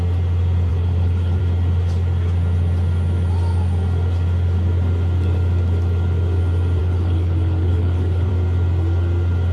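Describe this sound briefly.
A steady low hum.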